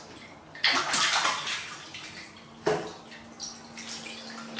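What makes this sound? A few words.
water splashing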